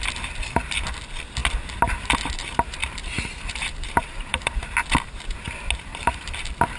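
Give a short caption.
Mountain bike ridden over a rough dirt and gravel track: tyres crunching on the loose ground.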